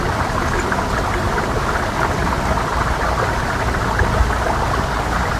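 Steady nature-sound background track: an even, unbroken hiss with no distinct events.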